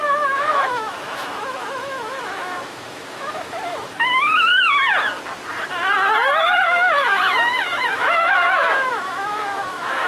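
Five-day-old Chinese Crested puppies whimpering and squealing as they sleep: thin, high cries that rise and fall in pitch. There is a sharp rising squeal about four and a half seconds in, and a run of cries follows over the next few seconds.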